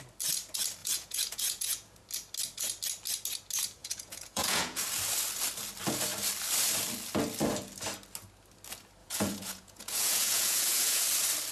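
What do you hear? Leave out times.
Preparing a carrot on a wooden cutting board.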